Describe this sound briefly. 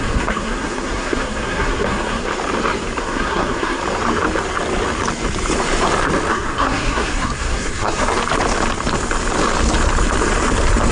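Wind buffeting the action camera's microphone while a Pivot Firebird mountain bike rolls over loose gravel and rock, its tyres crunching and the bike rattling.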